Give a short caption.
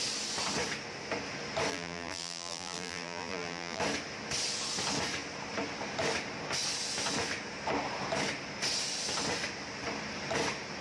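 Pad printing machine cycling.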